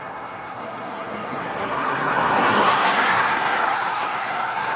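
A car passing by on the road, its tyre and engine noise swelling to a peak a little past halfway and then easing off.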